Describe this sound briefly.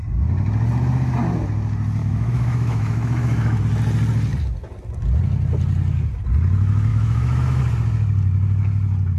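Ford Bronco's engine pulling the truck off-road, its pitch rising and falling as the throttle is opened and eased, with several brief lifts off the throttle. Louder stretches of rushing noise come and go over the engine.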